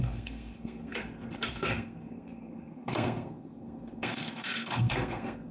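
Light clicks, knocks and rustling from a PC power supply's ATX power cable being handled and routed against the computer cabinet. The sharpest knocks come about three seconds in and again shortly before the five-second mark.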